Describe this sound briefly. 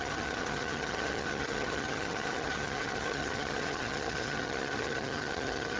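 RC model plane's motor and rushing air heard through its onboard FPV camera microphone: a steady drone with a constant tone, and a higher whine that shifts pitch in small steps as the throttle changes.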